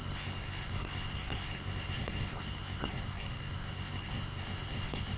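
A steady high-pitched tone or trill over a low background hiss, with a few faint clicks.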